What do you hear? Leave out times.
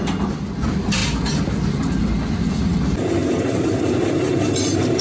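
Flywheel-driven mechanical power press running with a steady hum, with several sharp metal clanks from its strokes as iron trowel blanks are punched in the die.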